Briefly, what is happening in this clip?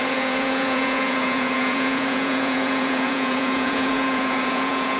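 Lenovo T1 Pro robot vacuum cleaner running on its first test, a steady whine over the rush of its suction fan.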